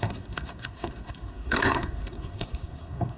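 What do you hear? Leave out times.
A cardboard earbud box and its paper inserts being handled and opened by hand: scattered rustles, taps and clicks of card and paper.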